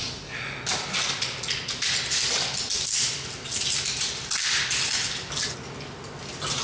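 A man huffing breath into his cupped hand and sniffing it, in short hissy puffs, mixed with small clicks and rustles of handling.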